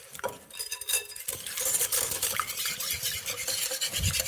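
Wire balloon whisk beating a thick tahini dressing in a glass bowl: fast, continuous scraping and ticking of the wires against the glass. It picks up after about half a second.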